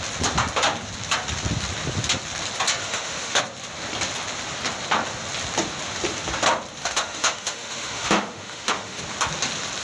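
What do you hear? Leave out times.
Heavy hailstorm: hailstones striking the road and surroundings in a dense, irregular clatter of sharp impacts over a steady hiss of falling hail and rain.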